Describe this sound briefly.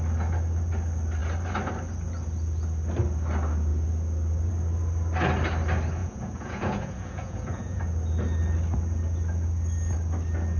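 A steady high-pitched insect drone, over the low hum of distant excavator diesel engines, with scattered knocks and clanks from the machines at work.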